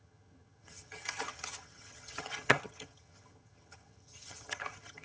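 Paper rustling as a book is handled and its pages turned, in two bouts, with one sharp tap partway through.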